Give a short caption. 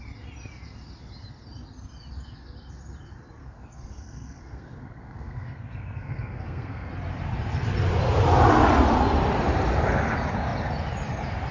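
Road traffic passing over the stone bridge: two vehicles swell up and fade away.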